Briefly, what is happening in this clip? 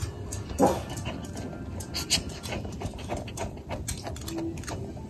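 A small dog walking on a tile floor, its claws making faint scattered ticks on the tiles.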